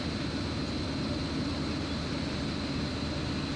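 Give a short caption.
Steady engine hum and tyre noise from a vehicle driving along a smooth asphalt road.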